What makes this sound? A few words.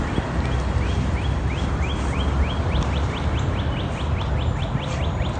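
bird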